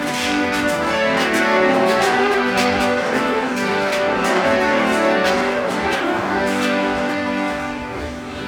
Spreetunnel, Berlin Friedrichshagen - accordion player, pedestrians
tunnel below river Spree, pedestrians and cyclists crossing, tunnel ambience, an old man playing the accordion
(Sony PCM D50, Primo EM172)